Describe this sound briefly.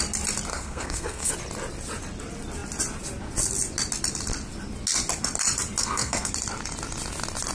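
Scattered light scrapes and taps as a German Shepherd paws and noses a small ball about on a concrete floor, its claws scuffing the concrete.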